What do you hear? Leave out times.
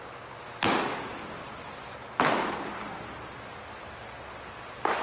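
Three sharp pops of a baseball smacking into a catcher's mitt, each echoing briefly in a large room.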